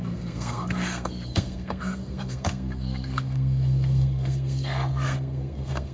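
Climbing shoes and hands on rock: a few sharp taps and scuffs as the climber places his feet and moves on the boulder, over a steady low hum.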